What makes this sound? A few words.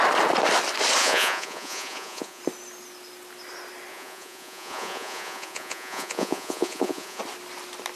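dog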